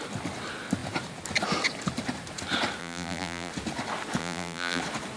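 Hoofbeats of a ridden horse moving around a sand arena: a string of soft, irregular thuds from hooves striking the sand footing.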